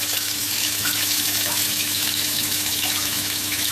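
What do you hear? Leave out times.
Chopped onion and curry leaves sizzling in hot oil with mustard seeds and fenugreek in a non-stick frying pan, stirred with a wooden spoon.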